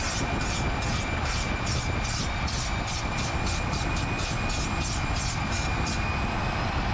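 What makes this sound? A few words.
rotary tool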